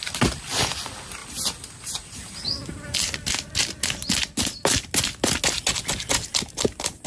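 Knife scaling a large freshwater fish on a log: quick scraping strokes of the blade against the scales, several a second, from about three seconds in. A single sharp knock comes just under half a second in.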